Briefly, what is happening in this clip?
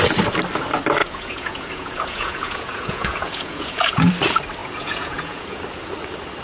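Water being scooped by hand-held cup from a shallow spring and poured into plastic jerrycans.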